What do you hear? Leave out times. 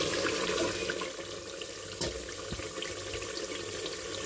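Mutton in masala sizzling in an aluminium pressure cooker pot during the bhuna (browning) stage, with a wooden spoon stirring and scraping through it in several louder swells.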